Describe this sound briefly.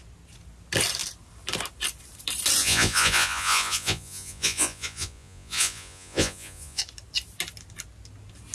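Thin metal craft cutting dies clicking and clinking as they are handled and sorted, with pouches rustling in between.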